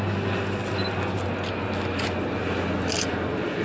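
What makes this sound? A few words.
ship horn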